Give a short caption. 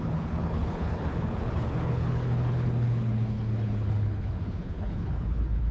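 A city bus's engine running close by as the bus creeps past in slow street traffic.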